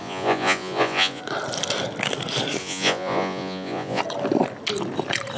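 Close-miked eating of spicy pork curry with rice: wet chewing and biting, with the gravy-soaked meat pulled apart by hand, broken by irregular sharp clicks.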